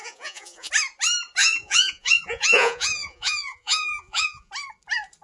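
Young puppies yelping and crying in a rapid series of short, high-pitched cries, each falling in pitch, about three a second, starting about half a second in and growing fainter near the end. The rescuer takes the puppies to be hungry.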